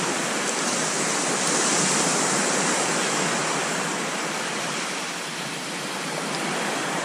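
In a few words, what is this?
ocean waves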